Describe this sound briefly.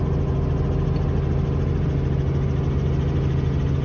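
Helicopter engine and rotor heard from inside the cabin, running steadily through lift-off and climb, with a strong low hum.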